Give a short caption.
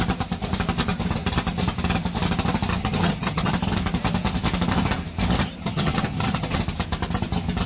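Grudge-race G-body drag car's engine idling steadily, a loud, even running sound with no big revs, with spectators' voices around it.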